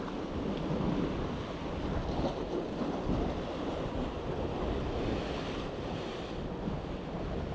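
Sea waves washing against the shore rocks in a steady wash, with wind buffeting the microphone.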